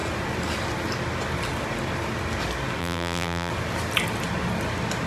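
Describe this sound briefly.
Eating with the mouth, chewing, with a few small clicks, over a steady low hum.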